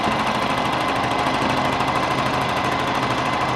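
Juki TL18-QVP Haruka sewing machine stitching fast and steadily during free-motion quilting, a rapid even chatter of the needle with a steady whine from the motor.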